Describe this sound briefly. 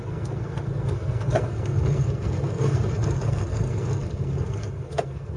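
A car's engine and tyre noise, heard from inside the cabin while driving.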